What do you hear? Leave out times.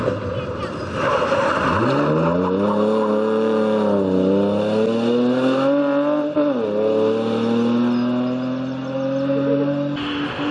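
BMW E36 320i rally car's 2.0-litre straight-six engine revving hard, its pitch climbing and dropping again and again through the gear changes, with a couple of short high squeals.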